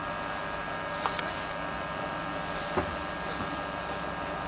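Steady machinery hum aboard a cargo ship, holding several fixed tones. A faint click comes about a second in, and a small knock about two and a half seconds in.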